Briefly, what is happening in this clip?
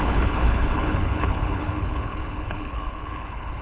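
Motorcycle riding at road speed, its engine running under heavy wind rush on the microphone.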